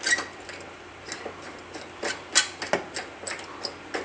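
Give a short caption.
Irregular light clicks and metallic taps, about two dozen spread unevenly, from a corrugated stainless-steel flex line being bent and its fitting nut handled and threaded on by hand.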